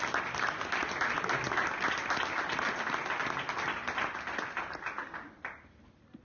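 Audience applauding: dense clapping from many hands that dies away near the end.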